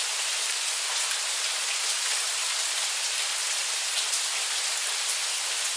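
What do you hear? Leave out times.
Steady rain shower: a dense, even patter of raindrops, with single drops ticking sharper here and there.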